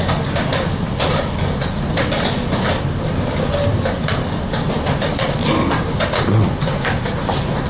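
Wooden chess pieces set down on the board and a chess clock's button pressed: a handful of sharp clicks and knocks, the loudest near the end, over a steady murmur of the playing hall.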